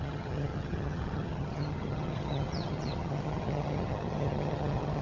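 Car driving slowly, heard from inside the cabin: a steady rumble of engine and road noise, with a few faint high chirps about one and a half and two and a half seconds in.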